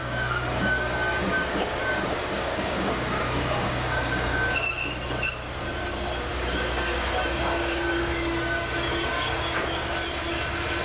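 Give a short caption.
Passenger train cars rolling slowly past, their steel wheels squealing on the rails in a steady, high-pitched squeal over the rumble of the moving train.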